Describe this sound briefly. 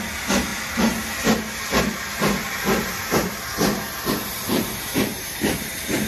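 GWR Castle-class four-cylinder 4-6-0 steam locomotive 7029 Clun Castle working hard under a train.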